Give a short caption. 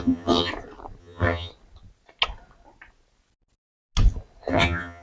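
Children slurping and chewing instant noodles in short irregular bursts.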